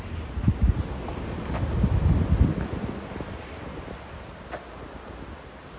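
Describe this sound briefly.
Wind buffeting the microphone.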